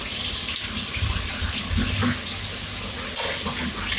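Pork chops frying in a pan: a faint, steady sizzle, with two brief sharp clicks, one near the start and one near the end.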